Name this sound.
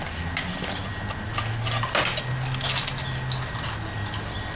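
chip eating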